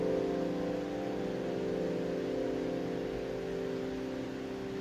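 Upright piano's final chord held and ringing out, a steady cluster of notes slowly fading away.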